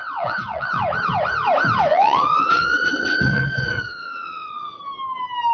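Emergency-vehicle siren, first in fast yelp sweeps of about three a second, then switching about one and a half seconds in to a slow wail that rises and then falls steadily.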